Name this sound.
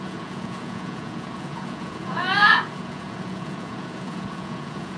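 parrot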